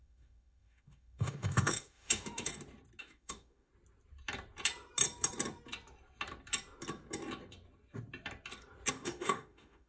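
Adjustable wrench turning the nut on a toilet floor bolt in short strokes while locking pliers hold the bolt, giving an irregular run of metal clicks and scrapes that starts about a second in.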